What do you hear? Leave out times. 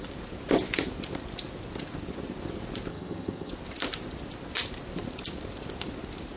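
Fireplace fire crackling: scattered small snaps and pops over a soft steady hiss, with a handful of louder sharp pops.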